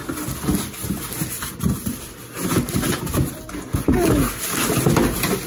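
A cardboard shipping box being handled and opened: its flaps pulled apart, with short scrapes, rustles and knocks of cardboard. A few short pitched vocal sounds come in a little past the middle.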